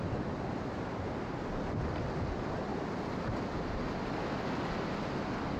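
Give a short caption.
Whitewater rapids rushing and churning steadily around a solo canoe running through them, with wind rumbling on the microphone.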